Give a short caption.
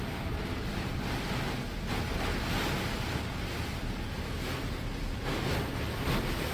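Heavy rain pelting the windscreen, heard from inside the cab of a moving vehicle, over a steady rush of tyres on the wet road.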